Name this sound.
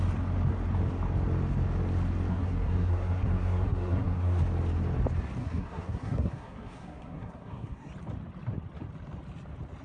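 boat motor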